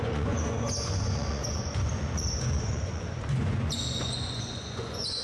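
Basketball being dribbled on a hardwood-style indoor court, with sneakers squeaking on the polished floor as players move into position.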